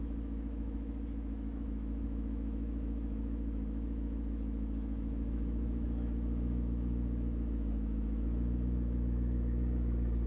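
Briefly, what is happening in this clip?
McLaren 12C's twin-turbo 3.8-litre V8 idling steadily at a standstill, picked up by a camera mounted on the car.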